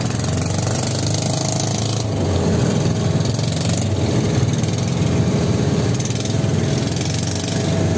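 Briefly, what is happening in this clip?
Motorized outrigger banca's engine running steadily at speed, with water rushing and splashing along the hull.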